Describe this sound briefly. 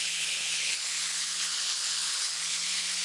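Angle grinder grinding the edge of a steel plate under load.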